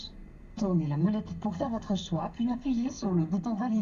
Taking a train ticket to the automatic machine, after coming back from the platform to Chartres.
Maintenon, France, July 2016